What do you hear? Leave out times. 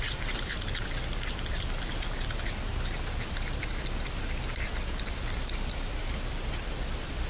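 A raccoon eating an apple: faint, irregular munching and crunching.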